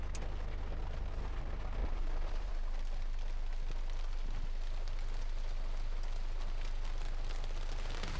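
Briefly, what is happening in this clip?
Heavy rain.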